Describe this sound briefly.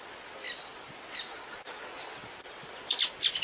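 Saffron finch (canário-da-terra) singing.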